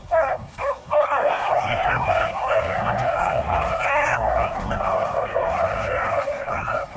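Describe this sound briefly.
A pack of beagles in full cry, running a rabbit: many overlapping yelping bays.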